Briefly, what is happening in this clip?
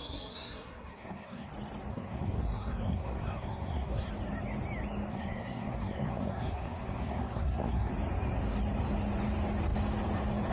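Small birds chirping outdoors.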